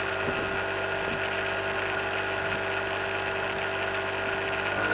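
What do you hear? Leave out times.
Car engine heard from inside the cabin while driving, running steadily.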